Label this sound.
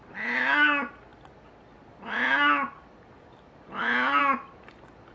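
cat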